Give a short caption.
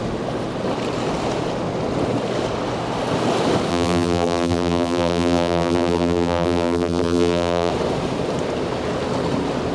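Wind buffeting an outdoor microphone in gusts, over a low steady hum of boat engines on the water.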